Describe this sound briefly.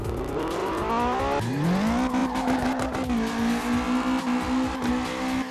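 Remote-control 1/14-scale Bugatti Chiron toy car's electric motor and gears whining as it drives.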